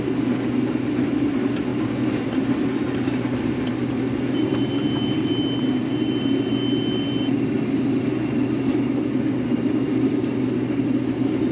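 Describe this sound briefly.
Case IH 2366 combine running steadily while harvesting soybeans, heard from inside the cab: an even drone of engine and threshing machinery.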